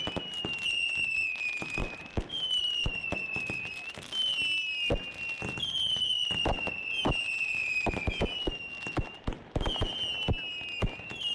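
Fireworks going off in quick succession: a run of overlapping high whistles, each sliding slowly down in pitch for a second or two, amid many sharp cracks and bangs.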